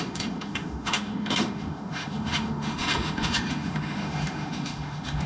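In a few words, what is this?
hand tools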